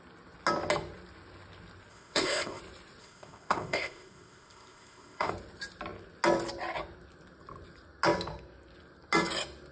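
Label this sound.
spoon in pan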